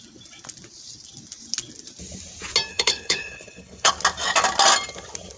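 Aluminium cooking pot, lid and metal utensils clinking and tapping. A ringing metallic clink comes about two seconds in, and a cluster of louder clatters follows a little later. The sound cuts off abruptly near the end.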